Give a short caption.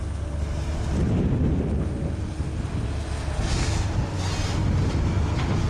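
Komatsu PC200 long-arm excavator's diesel engine running steadily under load as the boom digs and swings, with some wind noise on the microphone.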